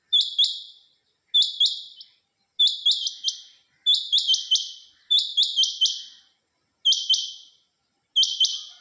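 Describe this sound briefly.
Caged female rain quail calling.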